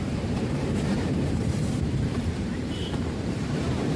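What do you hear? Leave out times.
Wind rumbling on the microphone over the steady wash of surf on the beach.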